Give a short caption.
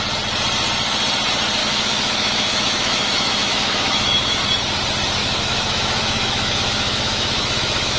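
Large sawmill band saw running steadily as a durian-wood beam is fed through the blade: a constant low drone with a thin high whine over it.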